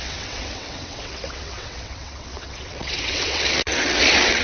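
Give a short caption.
Wind rumbling on the microphone over the soft wash of small waves on a calm sea.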